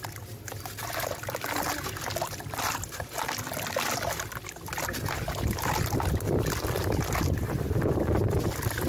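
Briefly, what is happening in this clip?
Hands crumbling a dry sand-cement chunk into a plastic tub of water and working the wet grit between the fingers.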